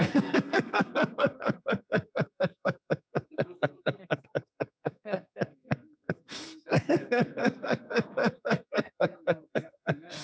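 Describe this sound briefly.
A small group laughing.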